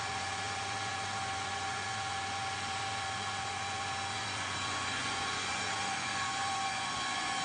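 Ford TW-15 tractor's 6.6-litre six-cylinder diesel running steadily while turning a PTO dynamometer, with a deep, even hum and a steady whine over it.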